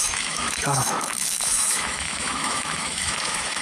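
Spinning reel being cranked to retrieve a hooked trout: a light steady whir that stops about halfway through, followed by a few faint clicks.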